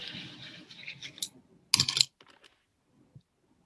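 Watercolour painting materials being handled on a table: a soft scratchy rustle, then a short clatter of clicks about two seconds in, as brush, palette and water jar are worked with.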